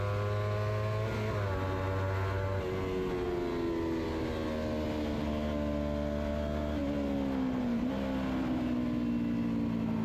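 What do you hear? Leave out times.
Kawasaki Ninja 250's parallel-twin engine revving hard through the gears, its pitch climbing under acceleration and dropping back on each shift or roll-off.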